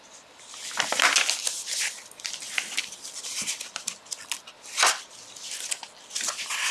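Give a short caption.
Paper pages of a handmade junk journal being turned by hand: rustling and flapping paper with a few sharp clicks and taps.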